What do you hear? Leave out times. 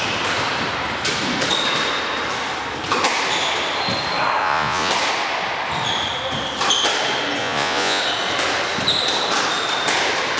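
Court shoes squeaking and feet thudding on a wooden squash court floor as a player moves side to side through a footwork drill, with many short high squeaks among the footfalls, echoing in the court.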